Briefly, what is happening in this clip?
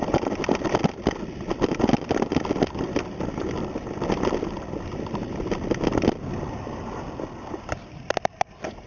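Mountain bike clattering and rattling over a rough dirt trail, picked up through a handlebar camera mount that carries the frame's vibration: a dense rumble broken by frequent sharp knocks.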